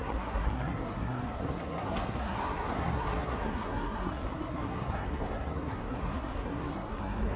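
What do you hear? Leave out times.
Steady city road-traffic rumble from passing cars.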